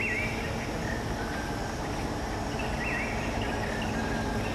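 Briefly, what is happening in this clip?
Outdoor forest ambience.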